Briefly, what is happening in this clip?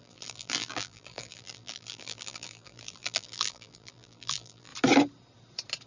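Irregular rustling and crinkling of bouquet-wrapping paper and packaging being handled, with scattered knocks and taps as artificial roses and plush dolls are picked up and set down on a table. A faint steady low hum runs underneath.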